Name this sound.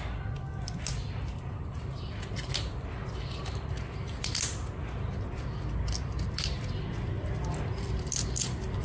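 flower stems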